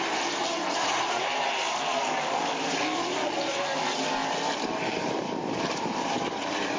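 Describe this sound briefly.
A pack of winged sprint cars racing on a dirt oval, their V8 engines running hard together, the engine notes continually rising and falling as the cars pass and accelerate.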